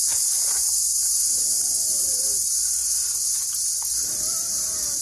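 A steady, high-pitched chorus of insects chirring in the jungle. Two drawn-out lower sounds of about a second each come through beneath it, about one and a half seconds in and again near the end.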